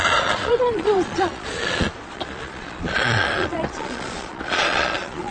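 A person breathing hard and loud into the phone microphone after jogging in freezing air, one gasping breath every second or two.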